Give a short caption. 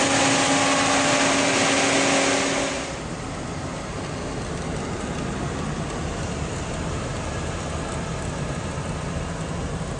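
2008 Chevrolet Silverado pickup's engine idling under the open hood: a loud steady whir with a few steady humming tones.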